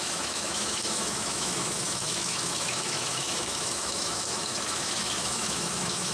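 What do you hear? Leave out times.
LG TR14WK1 top-load washing machine filling: a steady stream of water pouring from the inlet into the drum.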